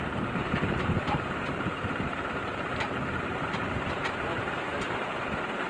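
Boat's outboard motor running steadily under way, with a faint steady whine over an even rushing noise.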